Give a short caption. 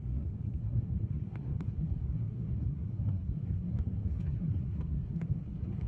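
Jet airliner cabin noise during final descent and landing: a steady low rumble that does not change through the approach and onto the runway.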